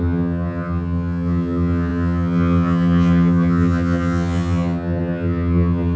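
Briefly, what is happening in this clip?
Motorcycle engine running under way.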